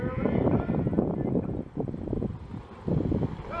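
Mobile starting-gate truck accelerating away, its engine rising in pitch and fading out about half a second in, under steady wind noise on the microphone.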